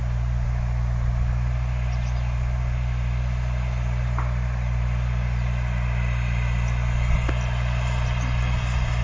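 VST Shakti 932 30 hp compact tractor's diesel engine running steadily in the distance as a low, even hum.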